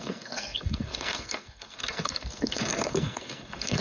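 Rubber boots crunching and rustling through dry grass and brittle twigs: irregular crackles and soft thuds, louder near the end.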